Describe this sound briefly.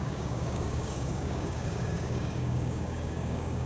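A steady low engine drone, with wind noise on the microphone.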